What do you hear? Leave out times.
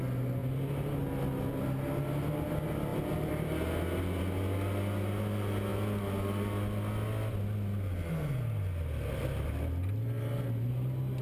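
Euro Rod race car's engine at racing revs, heard from inside the car.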